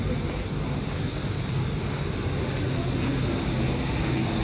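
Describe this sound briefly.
Steady low rumble of outdoor street ambience, with faint voices in the distance.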